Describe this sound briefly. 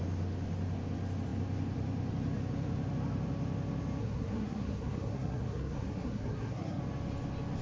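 2003 Mercedes-Benz O 530 Citaro city bus running, its diesel engine note steady and low, with a faint whine that glides slowly down in pitch as the sound gradually eases off.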